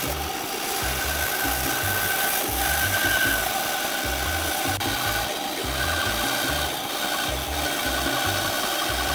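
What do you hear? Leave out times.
Benchtop bandsaw running, its thin blade cutting a curve through a wooden board with a steady rasping hiss and a high tone that comes and goes.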